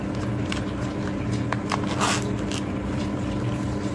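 Packaging of a small microphone being opened by hand: faint rustling and scattered light clicks, the largest rustle about two seconds in, over a steady low hum.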